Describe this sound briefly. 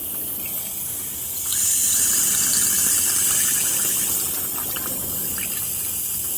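Water from a garden hose running into a riveted vertical steam boiler through a fitting on its top, a steady hissing rush that breaks off briefly a few times. The boiler is being filled to the top with water ahead of a hydraulic pressure test.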